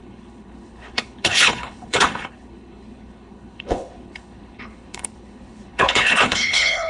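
Metal serving tongs clicking and scraping against a ceramic plate while pieces of bread and fried meat are served: a few separate sharp clicks, then a louder scrape about five and a half seconds in, followed by a brief steady ringing tone near the end.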